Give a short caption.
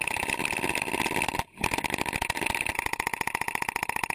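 Underwater hydraulic hammer breaker (Stanley) pounding rock, a fast, steady rattle of blows with a few brief breaks.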